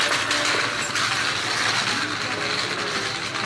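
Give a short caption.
Metal shopping cart rattling and clattering as it is pushed along.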